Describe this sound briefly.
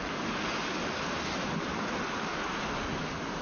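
Ocean surf washing and breaking against coastal rocks, a continuous rushing with brief swells, with wind buffeting the microphone.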